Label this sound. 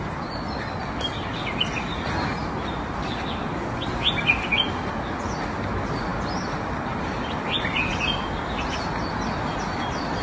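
bird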